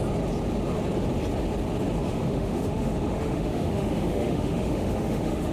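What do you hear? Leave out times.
Steady cabin noise of an Airbus A320 on approach, heard inside the cabin beside the wing. It is a low, even roar of the engines and the air rushing past the fuselage.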